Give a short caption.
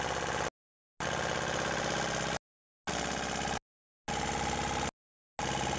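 Fishing boat's engine running steadily under way, a low even drone with a hum. The sound is repeatedly cut by brief dropouts to silence.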